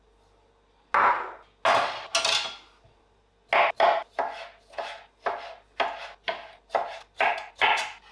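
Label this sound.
knife chopping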